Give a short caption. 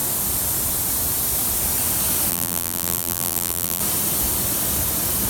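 Steady noise of a machine shop with machinery running.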